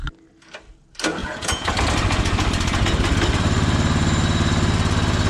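Kohler Command PRO 14 hp single-cylinder engine on a bandsaw sawmill pull-started on choke: a recoil pull a little over half a second in, then it catches on the first pull and runs steadily with a fast, even beat.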